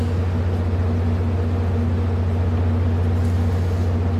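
Steady low hum of a VIA Rail passenger train standing at the platform, from its idling diesel locomotive and onboard equipment.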